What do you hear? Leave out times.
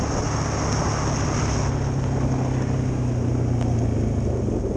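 Polaris Sportsman 570 ATV's single-cylinder engine running under throttle, its pitch rising and falling as the quad is ridden.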